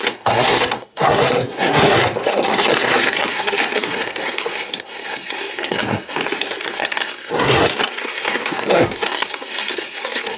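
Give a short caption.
Dyed gym chalk being crushed and crumbled by hand in a tray of chalk powder: dense crunching and crackling that swells with each squeeze.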